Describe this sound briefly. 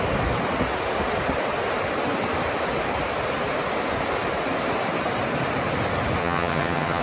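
The Caldera River rushing over boulders in white-water rapids, a steady, unbroken rush of water.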